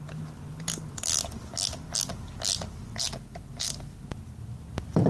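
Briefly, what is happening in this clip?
Steel socket on an extension turning the small jam nut on the full-fuel adjustment screw of a Bosch MW diesel injection pump.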